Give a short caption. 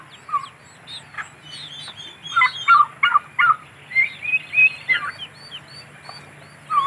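Backyard chickens clucking and calling throughout.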